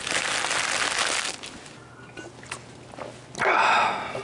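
Crunching and crinkling of someone eating a triangle kimbap, a seaweed-wrapped rice ball, and handling its torn plastic wrapper. It comes in two spells: one in the first second and a half, and a louder one about three and a half seconds in.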